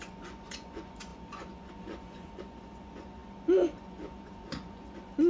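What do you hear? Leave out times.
Close-up mouth sounds of a person chewing braised pork: soft wet clicks and smacks throughout.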